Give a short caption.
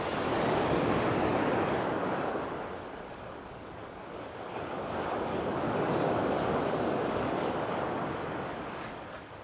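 Sea waves breaking and washing up a shingle beach in two slow surges.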